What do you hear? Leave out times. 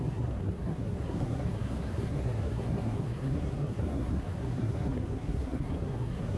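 Steady wind buffeting on the microphone of a camera moving along a road, a dense low rumble.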